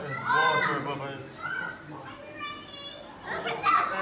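Young children's high-pitched voices calling out and chattering, with no clear words.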